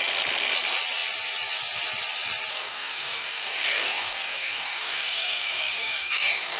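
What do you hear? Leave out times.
Cordless angle grinder with a cutting disc running and cutting steel, a new pin in a tractor gear selector fork assembly being cut to size.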